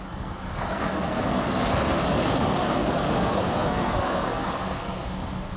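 Small Pacific Ocean waves breaking and washing up the sand in a rush of surf that swells about a second in and eases off toward the end.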